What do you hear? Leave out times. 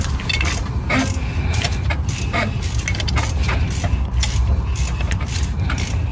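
Irregular metallic clicks and clinks from a C-clamp being screwed in to press a brake caliper piston back into its bore.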